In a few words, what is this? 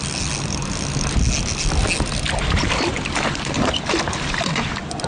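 water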